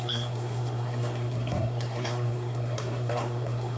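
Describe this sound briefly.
Hot oil in a wok crackling with scattered pops and spits over a steady low hum.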